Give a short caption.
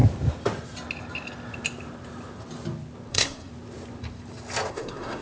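Scattered light metallic clicks and clinks of nuts, washers and tools being handled while fitting the nuts onto an electric motor's mounting studs, over a faint steady hum.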